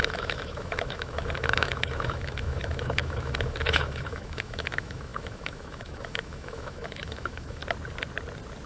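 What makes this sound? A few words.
rain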